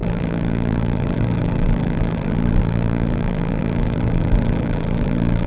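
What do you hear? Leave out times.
Boat engine running steadily under way, an even low drone with no change in speed.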